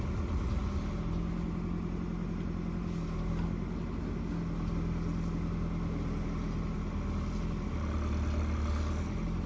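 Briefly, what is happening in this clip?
Diesel engine of a backhoe loader running at work.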